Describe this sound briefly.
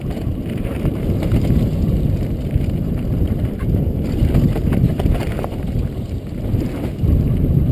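Wind rumble on a helmet-mounted camera and knobby mountain-bike tyres on dirt and gravel during a fast downhill descent, swelling and easing with speed.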